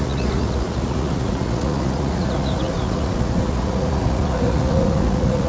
der weg zum garten. gotha, thüringen.
Gotha, Deutschland, 15 June 2011